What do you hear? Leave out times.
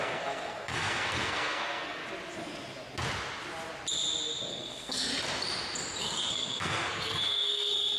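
Basketball game in a large echoing hall: a ball bouncing and thudding on a wooden court again and again, with players' voices shouting over it.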